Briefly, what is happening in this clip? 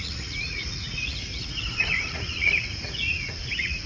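Early-morning chorus of small birds chirping in quick, repeated short phrases over a steady high-pitched insect drone.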